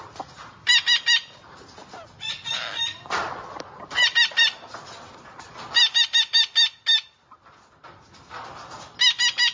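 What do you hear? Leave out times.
Derbyan parakeet calling loudly in short bursts, each a rapid run of repeated notes.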